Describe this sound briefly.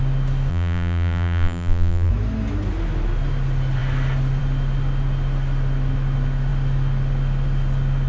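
Dennis Dart single-deck bus's diesel engine humming steadily as the bus drives.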